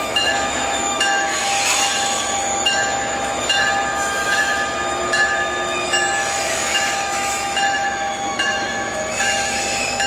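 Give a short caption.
EMD GP40PH-2 diesel locomotive moving past with its train, its engine running with a steady whine. A bell rings over and over throughout, and a few brief rushing noises come and go.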